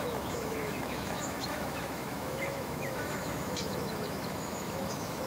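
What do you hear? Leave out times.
Outdoor countryside ambience.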